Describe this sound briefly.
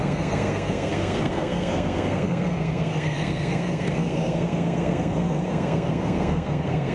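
Go-kart engine running steadily at speed, heard from onboard the kart.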